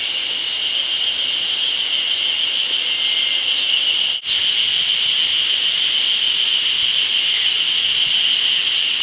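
Steady, high-pitched insect drone from the summer woodland, one unbroken even band of sound, with a brief gap about four seconds in.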